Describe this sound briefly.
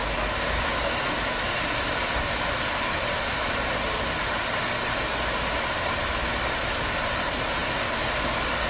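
Steady splash and hiss of fountain jets falling into a pond.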